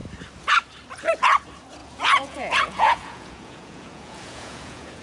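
A small dog barking in short, sharp yaps, about six of them over the first three seconds, then a steady hiss of background noise.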